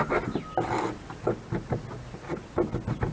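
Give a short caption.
Old litter being scraped and swept across the wooden floor of a chicken coop: repeated, irregular rasping strokes, some quick and some longer.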